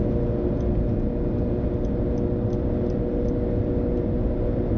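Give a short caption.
Car engine and tyre noise at motorway speed, heard from inside the cabin.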